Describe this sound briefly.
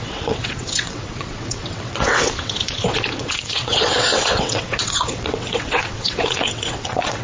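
Close-miked eating: a person biting and chewing saucy chicken from a spicy stew, with many short wet smacks, clicks and crunches from the mouth.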